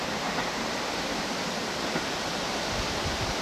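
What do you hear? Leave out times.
Steady rain falling, an even hiss without break.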